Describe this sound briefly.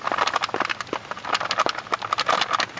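A plastic packet crinkling and rustling as dry upma mix is shaken out of it into a bowl.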